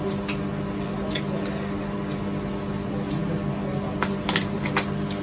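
Steady low room hum with a few faint, short clicks and taps, as a lipstick is handled and dabbed on skin.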